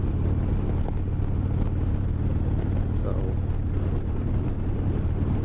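Cruiser motorcycle engine running steadily at highway cruising speed, a low even drone, with wind and road rush over it.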